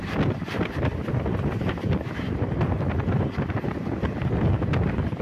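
Wind buffeting the microphone of a phone held out of a fast-moving Indian Railways passenger coach, over the low rumble of the train running on the track, with many short rattles and knocks through it.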